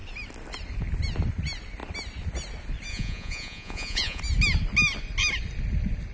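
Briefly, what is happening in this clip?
Birds calling in a rapid run of short, evenly repeated notes.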